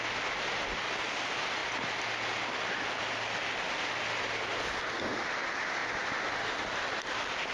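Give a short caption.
Loud, steady rush of falling water pouring and spraying close by, with a couple of brief knocks.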